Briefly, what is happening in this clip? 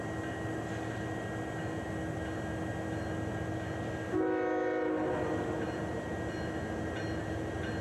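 CSX freight train led by GE diesel locomotives approaching and rolling past with a long string of tank cars, a steady rumble of engines and wheels.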